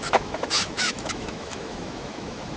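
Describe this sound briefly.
Irregular clicks, clinks and short scraping bursts from drill bits handled in their index case and a cordless drill used briefly on a wooden board and set down. There is no steady motor whine.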